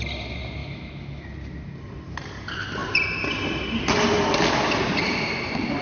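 Badminton rally: rackets strike the shuttlecock several times, with players' footsteps thudding and shoes squeaking on the court floor in a large hall. It gets busier from about halfway through.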